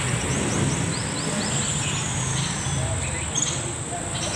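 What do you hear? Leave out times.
Outdoor ambience.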